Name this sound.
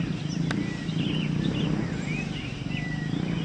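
birds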